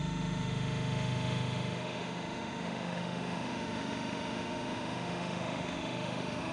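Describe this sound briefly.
Generator set's engine running steadily with a constant hum.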